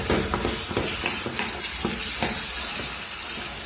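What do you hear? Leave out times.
Minced meat sizzling in a non-stick frying pan, stirred with a wooden spatula. The spatula knocks and scrapes against the pan at irregular moments over the steady hiss of the frying.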